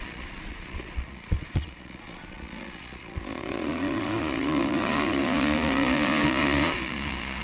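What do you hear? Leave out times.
Dirt bike engine revving up and dropping again and again as the bike is ridden around a motocross track, its pitch climbing and falling with each throttle run. It is heard from a helmet-mounted camera, with low thumps and rushing noise mixed in.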